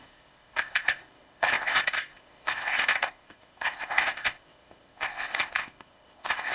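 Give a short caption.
Clockwork motor of a Lumar toy gramophone being wound with its key.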